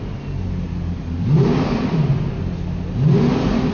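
Lexus LFA's 4.8-litre V10 free-revved twice from idle, each rev climbing and falling back to idle within about a second, the second one near the end.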